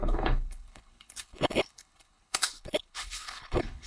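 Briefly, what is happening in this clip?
Masking tape being peeled off its roll in a long strip.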